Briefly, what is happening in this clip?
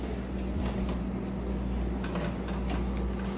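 Top-freezer refrigerator's fresh-food door being opened and the compartment handled, a few faint knocks and rattles over a steady low hum.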